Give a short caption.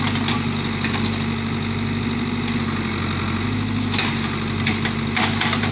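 Ford backhoe's diesel engine running at a steady pitch while its bucket digs out a stump.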